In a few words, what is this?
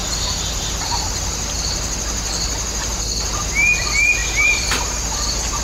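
insects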